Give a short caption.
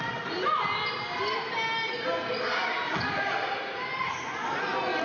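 Youth basketball game in a large gym: a basketball bouncing on the hardwood floor among scattered short knocks and squeak-like streaks, with players and spectators calling out and talking indistinctly, all echoing in the hall.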